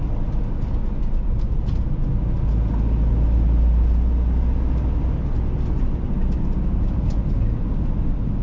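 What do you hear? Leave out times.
A car being driven along a road, heard as a steady low rumble, with a few faint ticks here and there.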